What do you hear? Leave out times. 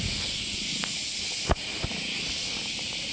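A steady high hiss throughout, with scattered soft bumps and rustles as a black-and-white cat headbutts and rubs its head and fur against the camera.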